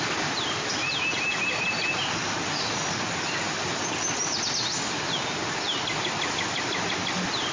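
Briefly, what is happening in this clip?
Birds singing in short trills of quick, high chirps, repeated several times over a steady background hiss.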